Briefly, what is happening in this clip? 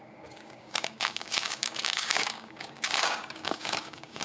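Foil wrapper of a trading card pack being torn open and crinkled.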